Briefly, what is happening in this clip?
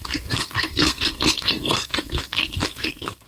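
Close-miked mukbang eating: wet chewing and crunching of a mouthful of spicy stir-fried cuttlefish wrapped in steamed cabbage, a dense run of small clicks and smacks.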